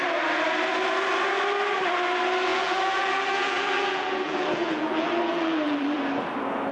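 A race car engine running at high revs, its pitch slowly rising and falling. It cuts off suddenly near the end.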